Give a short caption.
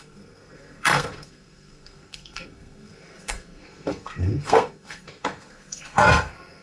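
Irregular knocks and light clatter of kitchen work as meat is cut and the pieces laid into a kazan.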